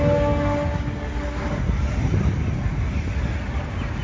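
A horn sounds one steady note for about two seconds, over a steady low outdoor rumble.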